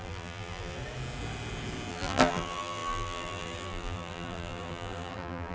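A truck's engine rumbling steadily. About two seconds in there is a single sharp clack, followed by a brief thin high whine.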